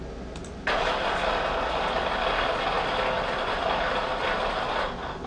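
Rethink Robotics Sawyer robot arm's joint actuators whirring as the arm carries out a planned motion trajectory. The steady whir starts abruptly about a second in and fades out about a second before the end as the arm comes to rest.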